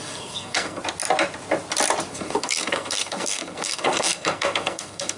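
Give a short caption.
Hand socket ratchet clicking in rapid runs as it turns the nuts on a car battery's terminal clamp and hold-down bar, with short pauses between runs.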